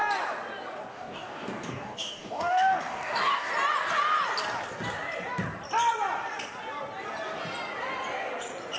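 A basketball being dribbled on a hardwood gym floor, its bounces echoing in the gym, with voices calling out from players and the crowd.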